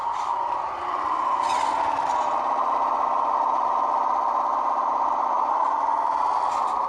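A 1/16 scale radio-controlled Claas Axion model tractor drives over a concrete floor, its drive giving a steady whine. It grows louder for a few seconds as the tractor passes close by, then eases off near the end.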